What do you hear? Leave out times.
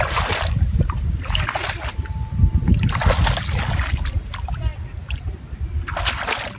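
Hands splashing and sloshing in shallow muddy water among grass, groping for fish in the mud, in several short bursts.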